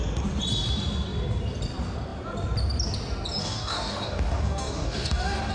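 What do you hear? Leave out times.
Basketball game play on a hardwood court in a large hall: the ball bouncing amid players' shouts and calls, echoing.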